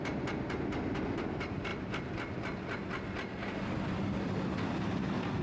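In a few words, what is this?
hydraulic breaker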